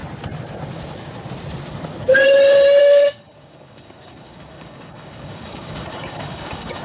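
Light railway locomotive's whistle blown once, a single steady note lasting about a second, over the running noise of the train on the track.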